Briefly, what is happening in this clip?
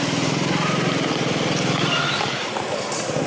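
A small motor engine running steadily with an even pulsing hum.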